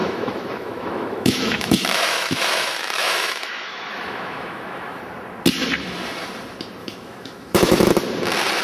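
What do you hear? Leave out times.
WECO 'Symphony of Colours' fireworks firing.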